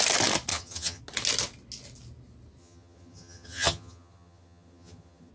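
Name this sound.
booster pack wrapper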